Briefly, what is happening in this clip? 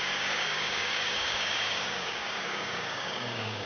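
Handheld electric drill spinning a fine wire wheel brush against a small steel bolt, the bristles scrubbing it clean, with a steady motor hum underneath. The sound fades a little.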